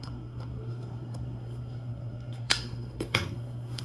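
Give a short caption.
White slime being pressed and kneaded by hand, making scattered wet clicks and pops.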